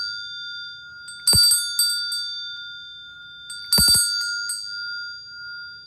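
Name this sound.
altar bell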